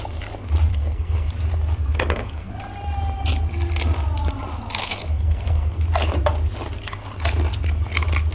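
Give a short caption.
Crisp fried pani puri shells crunching as they are bitten, with chewing in between. The crunches come irregularly.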